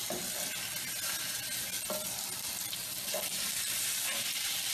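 Flour-coated T-bone steak sizzling in hot oil in a skillet as it is laid flat and pressed down to sear. The sizzle grows a little louder about four seconds in.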